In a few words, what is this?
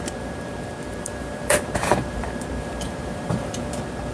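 handling noise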